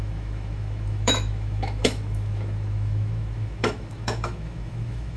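About four light clinks of kitchen crockery over a steady low hum.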